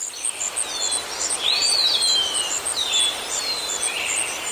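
Birds calling outdoors: repeated downward-sliding whistled calls, one longer than the rest about two seconds in, over a fast, even series of very high chirps and a steady hiss.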